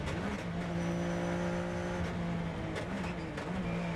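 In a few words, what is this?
race car engine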